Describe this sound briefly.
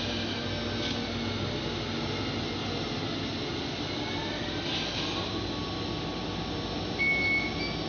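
Steady running hum of a Screen PlateRite 8600SL computer-to-plate platesetter and its processing unit.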